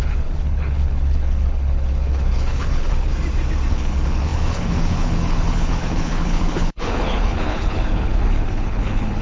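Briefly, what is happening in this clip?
Bus engine and road noise heard from inside the cabin while driving: a loud, steady low drone whose pitch shifts a few times with engine speed.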